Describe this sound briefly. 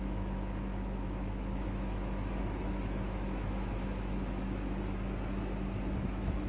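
Steady low hum with an even background hiss, unchanging in level.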